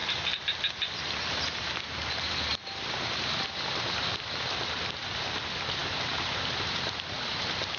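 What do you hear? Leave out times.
Steady heavy rain falling on leaves.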